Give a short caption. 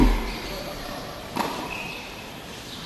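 A tennis ball bouncing on a hard court.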